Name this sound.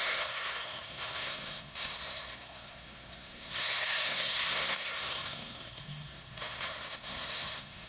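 toaster oven timer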